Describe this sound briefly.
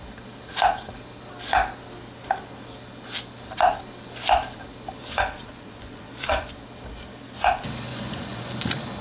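Kitchen prep.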